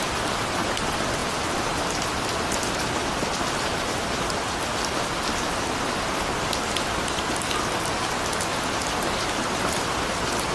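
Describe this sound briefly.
Steady rain falling, an even hiss with many scattered sharp drop ticks.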